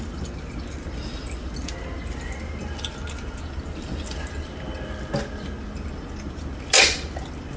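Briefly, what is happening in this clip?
Raw mackerel being gutted by gloved hands over a stainless steel sink: faint wet handling and squelching.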